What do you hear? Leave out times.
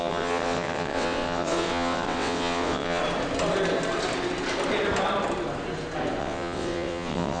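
Indistinct chatter of several people in a large, echoing hall, with scattered metallic clinks and knocks.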